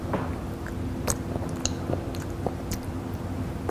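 A child biting and chewing a piece of chocolate eggshell, with a few faint, sharp crunching clicks; the loudest comes about a second in.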